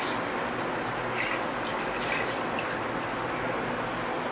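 Milk pouring in a steady stream into a stainless-steel pot of boiled rice.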